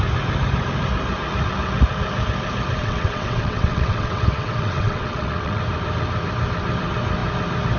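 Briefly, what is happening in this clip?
The 7.3-litre Powerstroke V8 turbo diesel of a 2002 Ford F-250 idling steadily.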